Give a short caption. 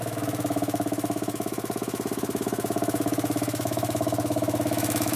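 Craftsman DLT 3000 garden tractor engine running loudly through a straight-pipe exhaust at a steady speed.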